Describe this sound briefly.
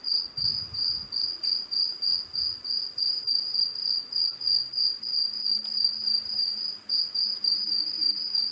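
Cicada singing: a steady, high-pitched buzz in a rapid, even pulse that barely breaks the whole time.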